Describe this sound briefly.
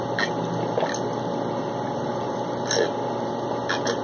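A man drinking eggnog from a glass: faint swallows and wet mouth sounds, a few small clicks scattered through, over a steady low room hum.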